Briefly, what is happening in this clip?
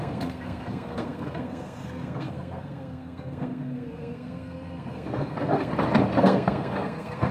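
Hyundai crawler excavator's diesel engine running steadily under load. Over it come bouts of rumbling soil and rock and sharp clanks as the bucket digs and dumps spoil into a dump truck.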